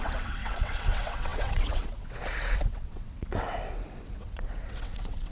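A small striped bass splashing at the surface as it is reeled in, with a louder burst of splashing about halfway through over steady rumble and handling noise.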